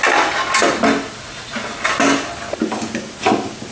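Hard plastic clicks and knocks from handling the Jeep Wrangler JK's taillight wiring plugs in the taillight opening: several sharp ones in the first second, a strong one about two seconds in, then lighter taps.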